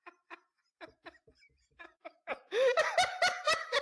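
A man laughing: a string of quiet breathy snickers that breaks into a louder fit of laughter about three seconds in.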